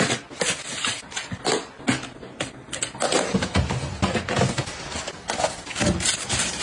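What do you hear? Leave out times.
Cans, clear plastic storage boxes and packaged food being handled and set down on refrigerator shelves.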